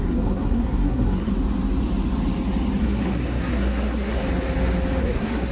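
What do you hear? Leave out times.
Steady drone of a sightseeing ship's engines and machinery heard from the open deck: an even low hum with a steady tone in it, over a low rumble of wind on the microphone.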